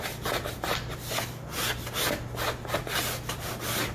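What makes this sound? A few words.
chalk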